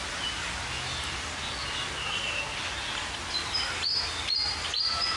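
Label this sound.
bird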